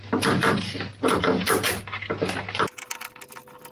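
Thin plastic sheeting crinkling and rustling as it is cut with scissors, in several loud crackly strokes. About three seconds in it drops off abruptly to a much quieter background with a faint steady hum.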